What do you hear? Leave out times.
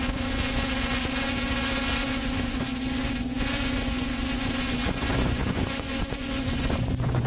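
DJI Flamewheel F550 hexacopter's six electric motors and propellers humming steadily in flight, heard from the onboard camera.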